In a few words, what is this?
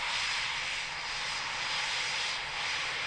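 jet engine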